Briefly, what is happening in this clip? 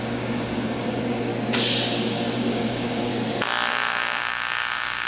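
Low-amperage AC TIG welding arc on a thin aluminum can, buzzing with a hiss in separate bursts.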